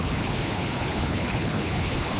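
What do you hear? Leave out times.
Steady rushing noise from a vehicle driving along a riverside road: road and wind noise mixed with the rush of a swollen, fast-flowing river.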